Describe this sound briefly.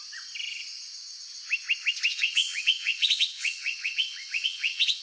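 Tropical forest birdsong.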